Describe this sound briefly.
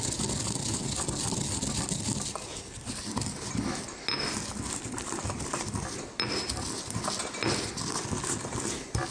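Pestle grinding warmed whole spices, cardamom among them, in a black stone mortar: a steady gritty scraping and crushing.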